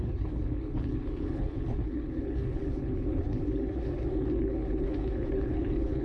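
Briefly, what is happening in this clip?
Wind buffeting the microphone of a bike-mounted action camera while riding, mixed with tyre rumble, a loud steady low rushing.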